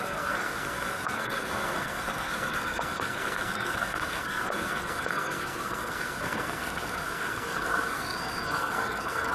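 Steady traffic hum with a handful of sharp clicks from handling a spincast fishing reel, clustered between about one and five seconds in.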